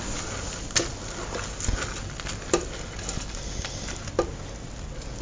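Spatula stirring crushed roasted peanuts into hot jaggery syrup, cooked to the hard-crack stage, in a non-stick kadai. A faint sizzling hiss runs under the stirring, with a few sharp taps of the spatula against the pan.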